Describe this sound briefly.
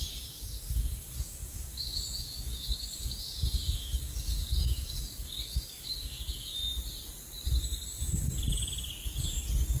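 Small birds singing with repeated short chirps and trills.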